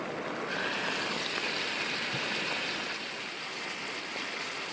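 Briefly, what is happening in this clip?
Steady hiss of rain pattering on the surroundings, mixed with bacon sizzling in a lidded frying pan and a river running.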